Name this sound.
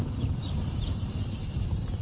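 chicken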